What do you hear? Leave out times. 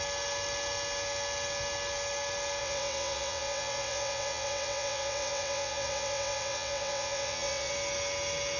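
Electric submersible utility pump running steadily in a bucket of windshield washer fluid, a continuous electric hum while it pumps the fluid through a hose into a tractor's rear tire as liquid ballast.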